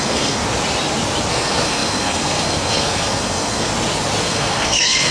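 A single short, harsh parrot screech about five seconds in, with a few faint bird calls before it, over a steady background hiss.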